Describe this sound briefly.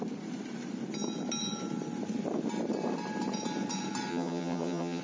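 Steady road rumble and wind noise from riding along an asphalt street in a pedicab.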